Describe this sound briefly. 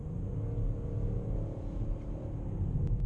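The 2018 Cadillac XTS's naturally aspirated 3.6-litre V6 heard from inside the cabin, over steady road rumble, as the car gathers speed.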